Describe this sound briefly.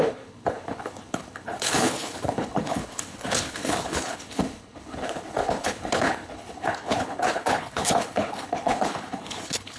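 Plastic wrap and foil trading-card packs crinkling and tearing as a cardboard mega box is opened and its packs are unwrapped, in irregular rustling bursts.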